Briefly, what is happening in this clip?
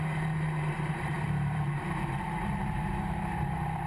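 Race car engine heard from inside the cockpit, running hard and loud, its pitch dipping and climbing back up a few times as the throttle comes off and goes back on.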